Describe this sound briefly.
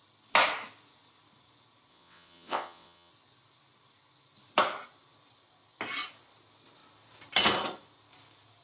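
Kitchen knife slicing through fresh ginger and knocking on a wooden cutting board.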